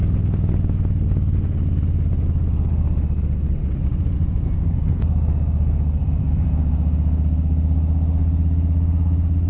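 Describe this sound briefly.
Harley-Davidson Low Rider's V-twin engine running steadily under the rider at cruising speed, with wind rushing past.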